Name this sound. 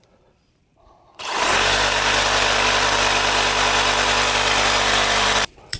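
reciprocating saw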